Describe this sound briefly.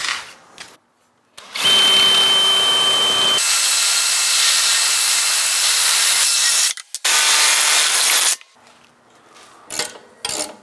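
DeWalt XR cordless drill boring a bolt hole through a steel mounting bracket into the planer's base.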